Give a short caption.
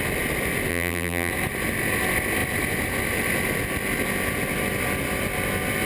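Ducati Monster S4RS's 998 cc Testastretta V-twin running through Termignoni exhausts at a steady highway cruise, its note drifting gently up and down. Heavy wind noise on the microphone runs over it.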